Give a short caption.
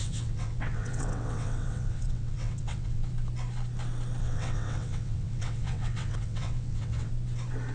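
Flat paintbrush stroking and dabbing acrylic gouache onto grey sketchbook paper.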